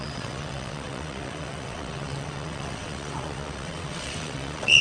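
Steady low rumble of an idling car at the entrance; about four and a half seconds in, a shrill whistle-like blast lasting about a second rises above it as the loudest sound.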